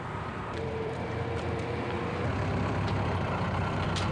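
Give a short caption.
Small truck's engine idling, a steady low hum, with a few light clicks over it.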